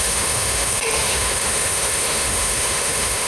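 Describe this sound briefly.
Onions and masala frying in oil in a steel pot over a wood fire.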